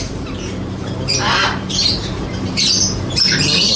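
Macaws squawking: a harsh squawk about one and a half seconds in, then several more near the end.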